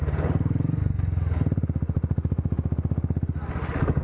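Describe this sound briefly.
Motorcycle engine running at low speed with a steady, rapid low pulse, as the bike rolls slowly over dirt.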